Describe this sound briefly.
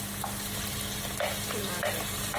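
Bacon, onion and tomato frying and sizzling in a wok.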